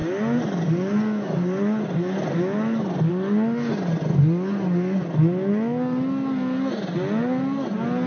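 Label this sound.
snowmobile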